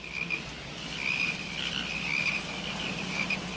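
Night-time chorus of calling frogs and insects, a steady, softly pulsing chirping held around one high pitch, over a faint low hum.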